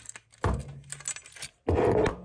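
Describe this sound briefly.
Mini tubing cutter turned around half-inch copper pipe, making faint scraping ticks.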